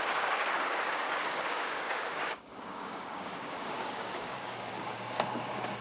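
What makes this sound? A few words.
applause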